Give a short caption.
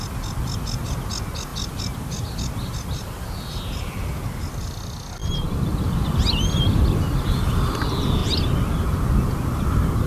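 Small songbirds singing outdoors: a long rapid high trill.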